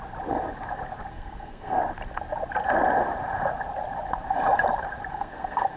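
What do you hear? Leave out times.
Muffled water gurgling and sloshing heard through a submerged waterproof camera housing as a swimmer moves underwater past it. The sound swells and fades unevenly, with scattered light knocks.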